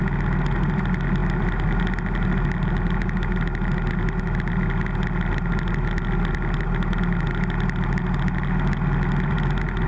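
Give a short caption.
Harley-Davidson V-twin motorcycle engine running steadily at cruising speed, with no revving or gear changes, over a rush of wind noise.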